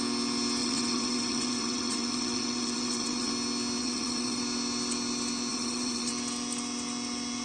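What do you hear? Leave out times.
A 20 hp double-chamber stoneless maize grinder running with a steady motor and blower hum.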